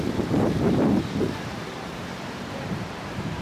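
Wind rushing over an onboard microphone as a Slingshot ride capsule swings through the air, a low rumble that swells about half a second in and then eases to a steadier level.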